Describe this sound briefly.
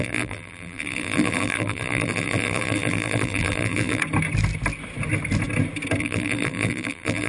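A racing sailboat under way: water rushing and splashing along the hull, with wind on the microphone.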